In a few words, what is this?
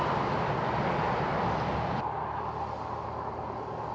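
truck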